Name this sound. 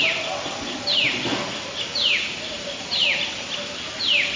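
bird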